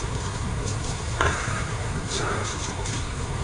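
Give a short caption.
Straight razor scraping stubble off a lathered chin in a series of short, faint strokes, over a steady low hum.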